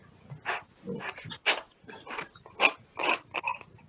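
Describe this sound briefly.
A piece of plastic credit card scraped across damp watercolour paper, lifting paint out of the wash to shape stones.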